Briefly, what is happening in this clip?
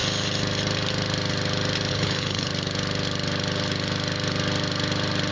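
Push mower's small single-cylinder engine running at a steady speed, its governor broken.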